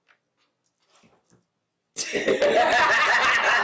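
Two women bursting into loud laughter together about two seconds in, after a near-quiet stretch.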